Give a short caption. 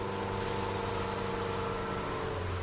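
Jeep Renegade's engine running at low road speed, its pitch rising and falling with the throttle, with tyre noise on a wet road.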